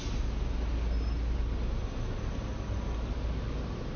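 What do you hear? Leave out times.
Road traffic by an elevated highway: a vehicle's engine rising in pitch as it pulls away over a steady low rumble.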